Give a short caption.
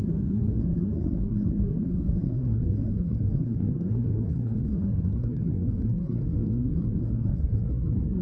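Boeing 737-800 engines heard inside the cabin from a window seat.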